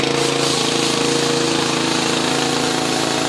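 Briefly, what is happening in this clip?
Vintage garden tractor engine running steadily under load while driving a Sweepster C-48 power broom sweeping snow, the rotating broom adding a steady rushing hiss. The engine note shifts a couple of times as the load changes.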